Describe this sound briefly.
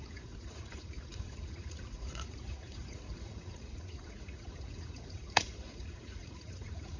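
Creek water trickling.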